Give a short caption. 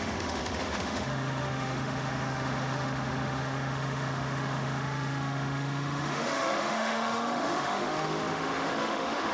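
Vintage Super Stock muscle-car V8 drag racers at full throttle.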